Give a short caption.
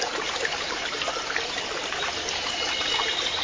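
Water trickling and splashing steadily into a pond, with a few short high chirps now and then.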